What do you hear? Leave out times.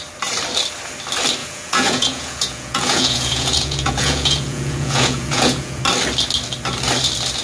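Metal spatula scraping and clinking against a wok as siput mata merah (red-eye mangrove snails) in their shells are stir-fried in sambal, over a steady sizzle.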